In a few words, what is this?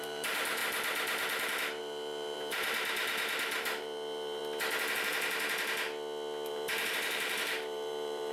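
palm nailer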